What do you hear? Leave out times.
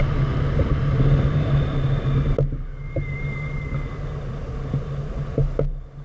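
Wind rushing over the camera microphone in paraglider flight: a steady low rumble.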